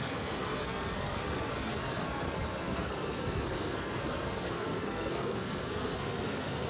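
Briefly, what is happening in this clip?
Muddy floodwater rushing through rapids in a small river: a loud, steady rush of churning water.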